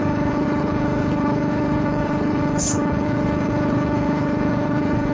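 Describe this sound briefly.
Steady electrical hum picked up through a video call's audio.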